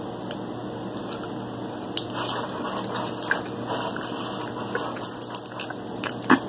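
King crab leg shell being cracked and picked apart by hand, with small scattered cracks and wet squishing of the meat. Near the end, a loud cough.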